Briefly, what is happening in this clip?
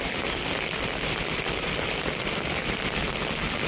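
Steady rain falling on a surface, a dense patter of drops.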